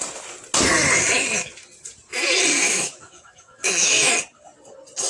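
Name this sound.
child laughing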